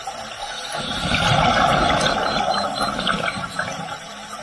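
Scuba diver's exhaled breath bubbling out of the regulator, a gurgling rumble heard underwater that swells about a second in and fades after about two and a half seconds.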